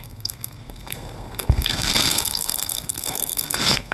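A person chewing and crunching a cola-flavoured candy close to the microphone; the crunching starts about one and a half seconds in and stops shortly before the end.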